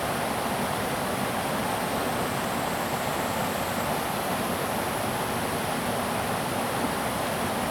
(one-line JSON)
{"title": "玉門關, 種瓜坑, Puli Township - small waterfall", "date": "2016-05-18 13:57:00", "description": "streams, small waterfall\nZoom H2n MS+ XY", "latitude": "23.96", "longitude": "120.89", "altitude": "420", "timezone": "Asia/Taipei"}